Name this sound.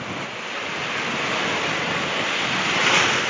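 surf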